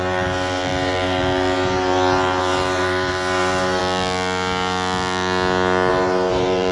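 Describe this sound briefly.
Ship's horn sounding one long, steady blast.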